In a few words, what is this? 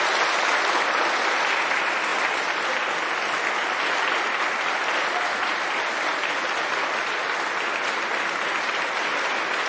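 applause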